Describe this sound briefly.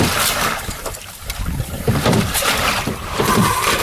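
Sea water sloshing and splashing at the side of a small boat.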